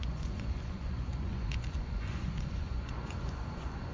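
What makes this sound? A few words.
plastic wrapper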